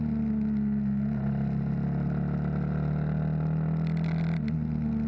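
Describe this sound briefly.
Yamaha XT 600's single-cylinder four-stroke engine under way on the road.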